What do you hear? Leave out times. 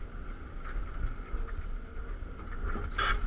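Cat 323 excavator heard from inside its cab while the bucket digs into stony ground.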